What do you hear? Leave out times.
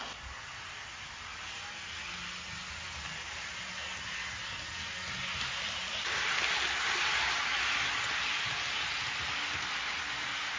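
HO scale model train running on track, the Athearn GP38-2 locomotive pulling covered hoppers and a boxcar.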